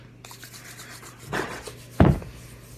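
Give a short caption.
Hands being rubbed together with hand sanitizer.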